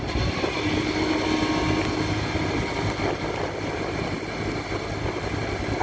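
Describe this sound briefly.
Heavy diesel engine running with a steady low rumble.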